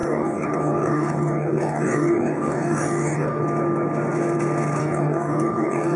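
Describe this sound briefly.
Airbus A320 airliner taxiing, its jet engines running at low taxi power: a steady whine with a low hum under it.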